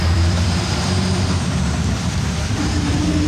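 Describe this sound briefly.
Engine and road rumble of a moving road vehicle, heard from inside the cabin.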